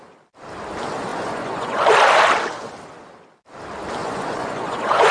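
Soft rushing noise, like water or surf, swelling and fading twice in surges about three seconds long, each broken off by a short moment of silence.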